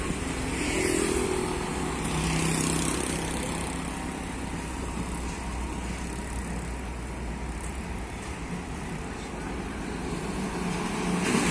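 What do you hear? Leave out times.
Highway traffic driving past: motorcycle engines and heavy trucks going by over a continuous low rumble of engines and tyres.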